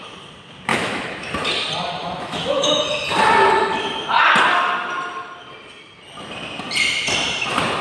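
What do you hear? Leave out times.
Badminton doubles rally: racket strings striking the shuttlecock again and again at an irregular pace, mixed with the voices of players and onlookers, in a large indoor hall.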